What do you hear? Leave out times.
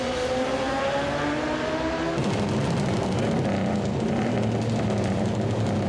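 Motorcycles accelerating hard down the track, the engine note climbing steadily.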